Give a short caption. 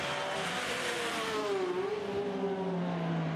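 Racing saloon car engines at full speed as several cars pass on the straight.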